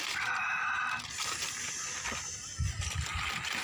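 Aluminium foil crinkling and tearing as hands peel it open, a rapid scatter of small crackles.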